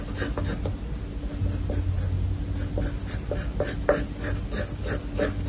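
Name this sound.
drawing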